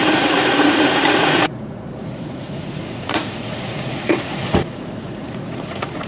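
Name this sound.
frying pan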